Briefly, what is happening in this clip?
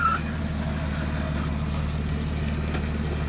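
Old propane-fuelled Yale forklift engine running steadily at a low, even pitch as the forklift drives and tows a riding mower on a chain.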